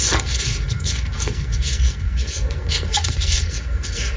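Soft paper flicks of a stack of printed card-stock care cards being counted through one by one by hand, about three a second.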